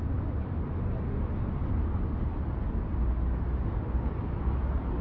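City street ambience: a steady low rumble of passing traffic under a general outdoor hiss.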